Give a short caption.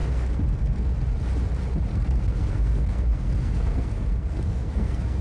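Inside a car driving through heavy rain: a steady, loud road and engine noise, mostly low, with the hiss of tyres on the wet road and rain on the windscreen and body.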